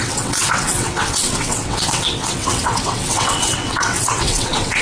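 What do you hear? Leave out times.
Masala gravy bubbling in a pan on the stove: faint, irregular small pops and crackles as bubbles burst in the thick sauce.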